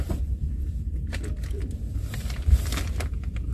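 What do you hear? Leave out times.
Eating in a truck cab: soft chewing and scattered small clicks and crinkles of a plastic wrapper being handled, over a low steady hum.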